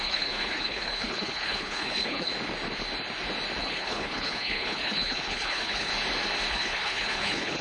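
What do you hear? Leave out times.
Combine harvester running: a loud, steady drone of engine and threshing machinery with a thin high whine over it.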